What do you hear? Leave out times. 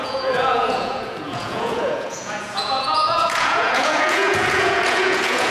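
Basketball game sounds in a gymnasium: a ball bouncing on the hardwood court and players' voices calling out, echoing in the large hall.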